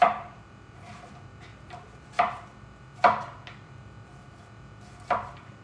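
Chef's knife slicing an onion on a prep chopping mat: four sharp knocks of the blade meeting the mat at uneven intervals, with fainter cuts between them.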